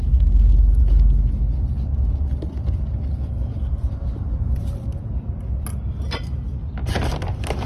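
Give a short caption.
Hands mixing fertilizer into potting soil in plastic pots.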